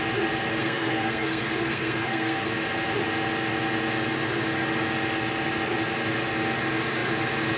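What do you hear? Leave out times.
Qidi Tech X-One 3D printer running: a steady fan whir under the stepper motors' tones, which waver and shift in pitch as the print head moves.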